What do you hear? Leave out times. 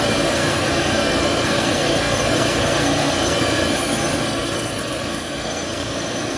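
High-speed rotary carving drill running with a steady whine as it cuts goose eggshell.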